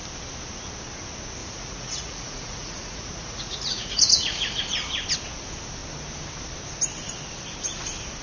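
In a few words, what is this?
songbird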